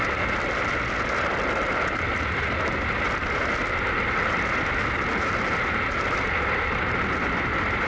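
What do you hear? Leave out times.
Freefall wind rushing over the microphone of a skydiver's camera: a steady, unbroken noise with a faint steady whistle in it.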